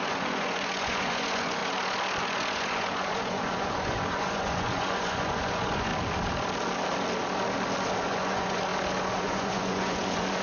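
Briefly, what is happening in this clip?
Helicopter hovering overhead while carrying a slung load on a long line: a steady rotor and turbine drone.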